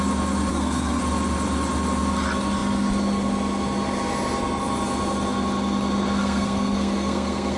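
The 24-volt gear motor of a slow-speed carbide grinder running steadily, a low, even hum with a faint higher whine, as the diamond lap turns at about 240 rpm.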